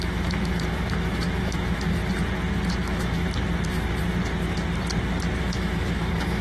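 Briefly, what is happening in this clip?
Mother Maltese licking her newborn puppy: quick, irregular small wet clicks of the tongue, over a steady low hum.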